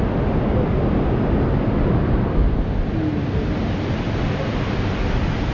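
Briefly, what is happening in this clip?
Steady roar of rushing water from a waterfall, mixed with wind noise on the microphone.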